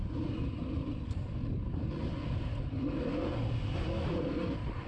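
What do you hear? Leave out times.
Dirt bike engine running under way.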